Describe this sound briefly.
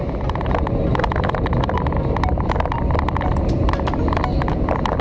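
Steady low rumble of a lorry's engine and road noise heard inside the cab.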